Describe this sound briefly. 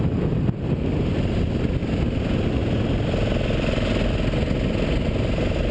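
BMW F650GS motorcycle running steadily under way, recorded on the moving bike, with engine and wind noise blending into a dense steady rumble.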